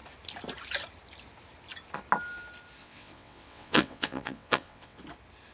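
A dog eating from a bowl: scattered clicks and knocks, one of them ringing briefly about two seconds in, with the loudest cluster about four seconds in.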